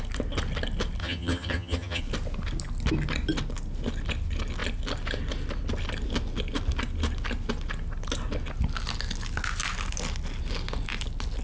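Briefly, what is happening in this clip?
Close-miked crunching and chewing of crisp-battered fried chicken drumsticks: scattered bites and chews with a few louder crunches.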